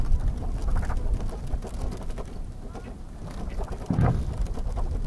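Lull between fireworks shells: a low rumble with scattered faint pops as the last burst dies away, and a single dull thump about four seconds in.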